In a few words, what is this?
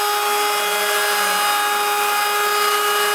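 CNC router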